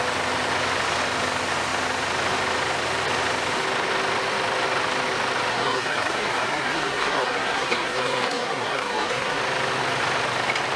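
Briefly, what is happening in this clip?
Heavy Hitachi demolition excavators running steadily at work, diesel engine and hydraulics together, with a steady whine that wavers slightly in pitch.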